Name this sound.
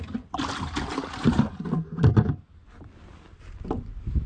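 fish splashing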